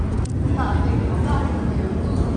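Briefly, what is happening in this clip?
Busy city street ambience: a steady low rumble of road traffic with indistinct voices mixed in.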